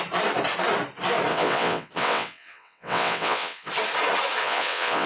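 Body file rasping back and forth across an aluminum panel in quick strokes, filing off the stub of a welded aluminum pin, with a short pause about two and a half seconds in.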